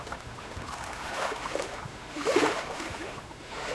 berlin wall route, wannsee, 30/08/09
Germany